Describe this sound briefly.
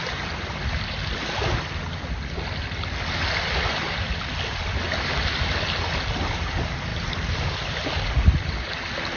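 Wind buffeting the microphone, with a few stronger gusts, over the steady wash of surf on a beach.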